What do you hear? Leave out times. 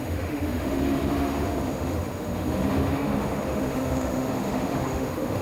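A 20-litre agricultural spraying drone's rotors running as it hovers and manoeuvres low overhead: a loud, steady drone whose pitch shifts up and down as the motors adjust, with rotor wash buffeting the microphone.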